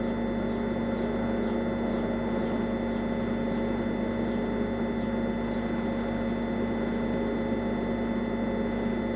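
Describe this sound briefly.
Steady electrical hum with hiss underneath, unchanging throughout.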